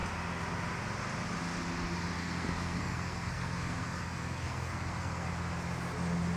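A steady low engine hum under a faint hiss.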